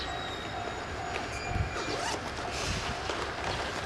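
Diesel locomotive hauling a rake of passenger coaches as it rolls slowly into the station: a steady engine rumble with wheel and rail noise.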